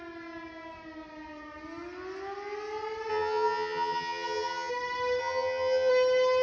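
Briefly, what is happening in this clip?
ASC T-128 electromechanical warning siren wailing as its horn rotates, recorded on an iPhone 11 microphone. Its single tone falls, rises, falls again and rises again, and the sound swells and ebbs as the horn turns.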